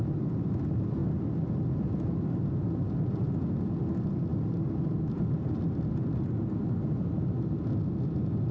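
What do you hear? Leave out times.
Boeing 777-200 jet engines at take-off thrust, heard from inside the cabin.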